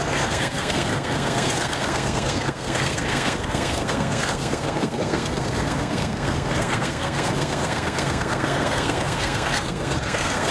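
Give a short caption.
Passenger train running at speed, heard from an open carriage window: a steady rush of wind and wheel noise over the rails with a low steady hum underneath.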